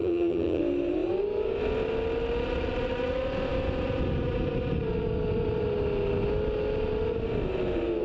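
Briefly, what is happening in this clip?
FPV drone's electric motors and propellers whining steadily.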